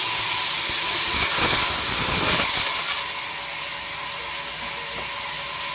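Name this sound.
band saw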